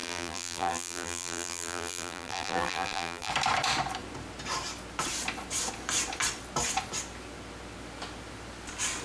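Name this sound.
spatula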